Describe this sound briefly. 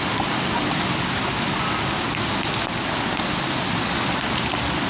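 Steady rain falling, an even hiss.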